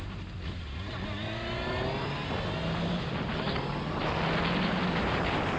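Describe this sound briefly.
Sport motorcycle's engine revving as it accelerates, with steady wind rush on the helmet-mounted microphone.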